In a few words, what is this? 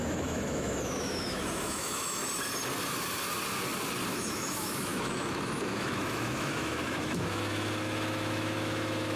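garbage truck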